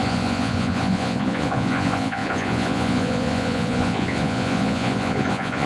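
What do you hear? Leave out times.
An engine running steadily, a dense low sound with a faint hum on top and no letting up.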